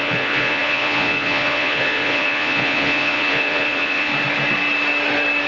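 AEG CX7 Animal (CX7-45ANI) cordless stick vacuum running steadily with its motorized brush head, being drawn over a carpet to suck up spread quartz sand. A steady low hum and a high whine sit over the rush of air.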